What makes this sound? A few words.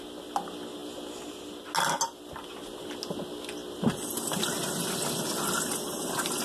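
water tap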